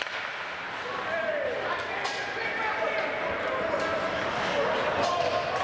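Ice hockey rink sound in a large echoing arena: spectators' voices and calls carrying through the hall, with several sharp knocks of sticks and puck against the ice and boards.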